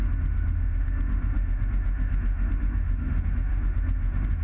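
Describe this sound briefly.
Light aircraft's piston engine and propeller running steadily at idle on the ground, heard from inside the closed cockpit as a loud, even low rumble.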